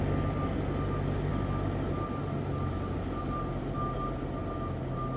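Backup alarm of a construction vehicle beeping repeatedly at a steady pace over its running engine's low hum.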